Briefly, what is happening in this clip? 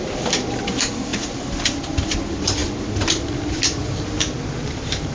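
Footsteps on hard floors and stairs.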